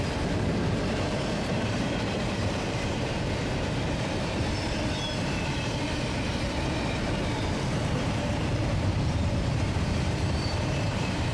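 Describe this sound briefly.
Double-stack intermodal container cars rolling past at speed: steady loud wheel-on-rail noise, with faint high wheel squeals coming and going.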